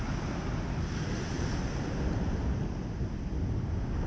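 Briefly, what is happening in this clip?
Ocean surf breaking and washing up a pebble beach, with wind buffeting the microphone in a steady low rumble.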